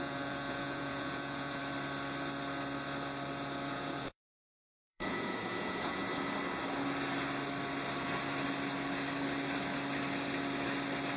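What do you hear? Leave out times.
Mikron HPM 600 HD milling machine contour-milling a 16MnCr5 steel block with a 16 mm four-flute solid carbide end mill: a steady cutting sound with several droning tones.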